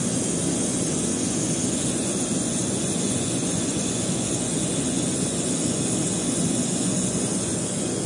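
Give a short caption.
A steady mechanical drone of plant machinery.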